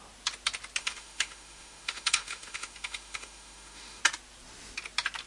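Typing on a computer keyboard: irregular key clicks in short runs with brief pauses between them.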